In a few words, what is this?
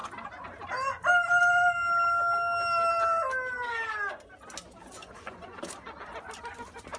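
chicken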